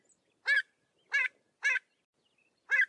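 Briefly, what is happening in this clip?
Pied avocet calling.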